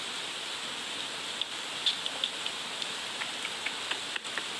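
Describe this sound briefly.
Steady rain falling on broad tree leaves, an even, constant hiss.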